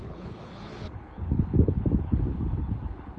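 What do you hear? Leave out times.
Wind buffeting the microphone in irregular low gusts over a faint outdoor hum.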